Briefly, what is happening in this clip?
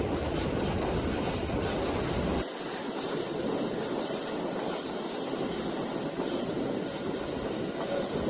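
Passenger train running on the rails: a steady wash of rail and wheel noise with a thin high whine.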